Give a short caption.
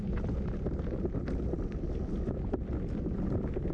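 Wind buffeting the microphone as a steady low rumble, with scattered short clicks and rattles throughout.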